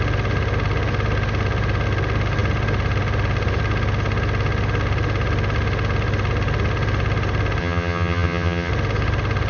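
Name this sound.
machine hum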